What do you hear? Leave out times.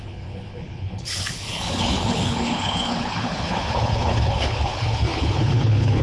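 Running noise of a moving passenger train heard from the coach vestibule.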